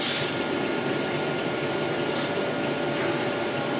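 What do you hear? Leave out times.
Steady room hum of running lab equipment and ventilation, with two faint steady tones through it and a few faint short ticks.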